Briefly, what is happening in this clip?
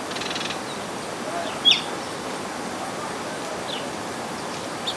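Sparrows and finches chirping: short, high chirps in scattered clusters.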